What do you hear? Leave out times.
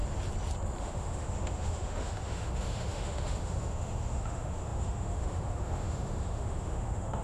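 Steady high-pitched drone of an insect chorus, over a constant low rumble.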